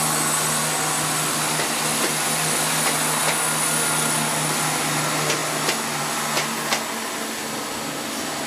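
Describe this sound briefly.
CrossCountry Class 170 Turbostar diesel multiple unit passing.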